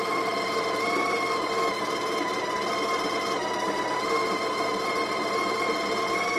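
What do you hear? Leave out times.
Breville Barista Express's built-in conical burr grinder running steadily with a held, whining tone as it grinds beans into the portafilter.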